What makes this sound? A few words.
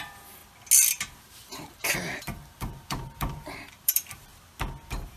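ratchet wrench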